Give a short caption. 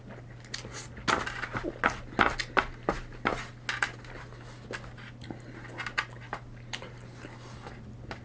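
A man chewing and biting food up close, with many short irregular clicks and smacks of eating.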